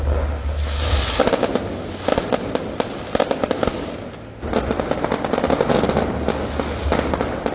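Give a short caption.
Aerial fireworks going off in a rapid, continuous barrage of bangs and crackles.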